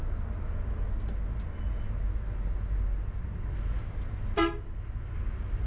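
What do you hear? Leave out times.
Steady low rumble of a Volvo B9R coach running at highway speed, heard from the cab.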